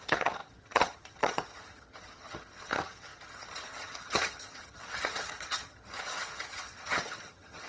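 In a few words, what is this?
bubble wrap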